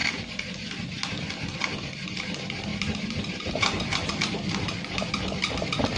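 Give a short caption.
Wooden hand-drill spindle spun back and forth between the palms in a fireboard notch.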